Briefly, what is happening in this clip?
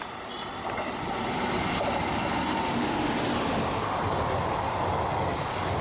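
Express passenger train hauled by an electric locomotive passing at speed.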